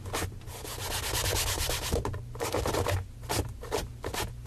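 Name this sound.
shoe shining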